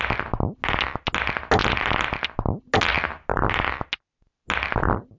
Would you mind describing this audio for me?
Sound effects > Other mechanisms, engines, machines
This collation of lawn bowls and billiard balls was used as distant atmosphere to indicate the resetting of an end in a game of Lawn Bowls. The sources are all unencumbered and / or fabricated with audacity. This FX is part of a Lawn Bowls Contact Sounds set that I thought may be useful. They were not intended as foreground FX but rather as emphasis and atmosphere. (Foley work more or less) The original mics are not relevant but included a Motorola phone and a condenser mic. The intent (technically) was close mic.